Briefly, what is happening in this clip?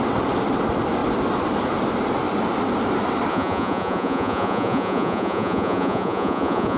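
Steady rush of waves and rippling sea water, with some wind.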